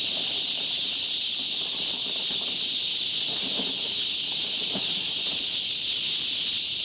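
Loud, steady chorus of peeping from a mass of day-old male chicks packed in ventilated cardboard transport boxes.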